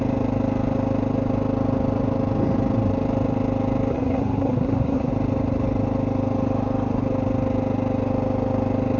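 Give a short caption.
Motorcycle engine running steadily at cruising speed.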